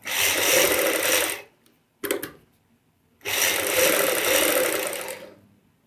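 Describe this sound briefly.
Black straight-stitch sewing machine sewing through fabric and buckram, running in stop-start bursts.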